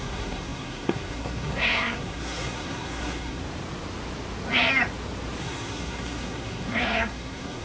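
Domestic cat meowing four times, short mews about two and a half seconds apart. A faint click falls shortly after the first meow.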